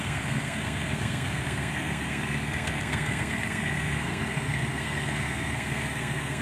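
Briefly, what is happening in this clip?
Pickup truck engine idling steadily, an even low hum.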